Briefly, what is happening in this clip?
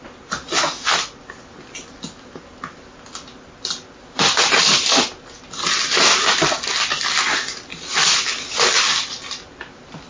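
A cardboard parcel being opened and its contents unwrapped by hand: irregular bursts of crinkling, rustling and tearing plastic film and cardboard.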